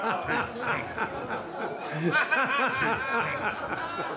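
Audience laughing in reaction to a roast punchline, several voices at once, with the loudest burst of laughter about two and a half seconds in.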